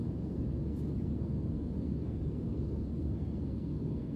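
Steady low rumble of a jet airliner in flight, engines and rushing air heard from inside the passenger cabin.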